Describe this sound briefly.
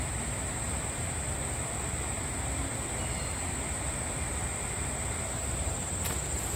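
Steady high-pitched insect chorus, one even buzz that does not change, over a low rumble.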